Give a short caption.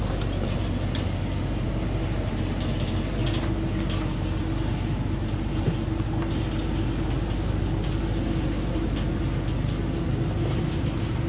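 Thaco Forland truck's diesel engine running steadily under load as the truck climbs a rocky track, with the steel cargo body and chains rattling and clattering over the stones.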